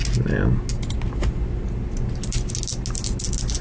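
Computer keyboard keys clicking as someone types, in scattered clicks that come in a quick run in the second half.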